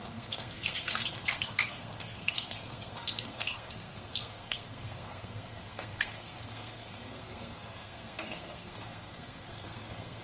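Rice-flour chekkalu deep-frying in hot oil: a steady sizzle with many crackling pops, dense in the first half and thinning to occasional pops later.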